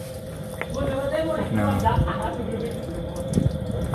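Soapy water dripping and bubbling on a leaking transmission air-valve fitting, the sign of escaping compressed air, under a man's low voice and a faint steady hum. There is one sharp click about a second in.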